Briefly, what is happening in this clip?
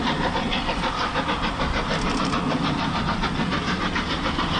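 Bulleid Battle of Britain class Pacific 34081 '92 Squadron', a three-cylinder steam locomotive, approaching with a freight train, its exhaust beating rapidly and growing louder as it nears.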